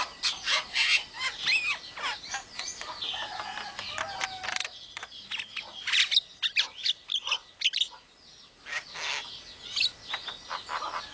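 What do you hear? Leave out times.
Caged Javan myna (jalak kebo) calling: a varied, chattering run of chirps, clicks and squawks with short whistles, ending in a quick series of rising whistles.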